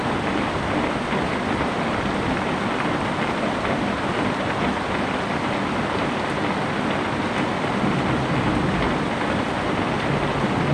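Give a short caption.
Steady rain falling on trees, leaves and surfaces outside, an even hiss.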